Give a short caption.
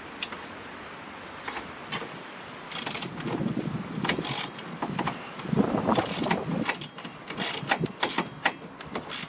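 Socket ratchet clicking in quick, irregular runs as a bolt is undone, with a spanner holding the nut.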